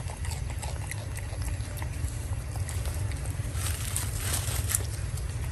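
Steady low wind rumble on the microphone, with scattered soft clicks and crackles, thickest about three and a half to four and a half seconds in, as a macaque takes and bites small green fruits from a hand.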